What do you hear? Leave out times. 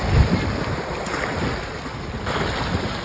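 Wind buffeting the microphone in uneven low rumbles, over a steady wash of water.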